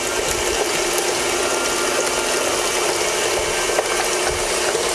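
Electric mixer running steadily, beating a thin liquid batter of eggs, molasses, oil and water.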